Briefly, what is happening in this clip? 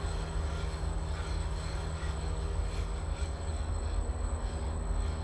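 Vaillant aroTHERM plus 7 kW air-source heat pump outdoor unit running with a steady low hum and a few held tones.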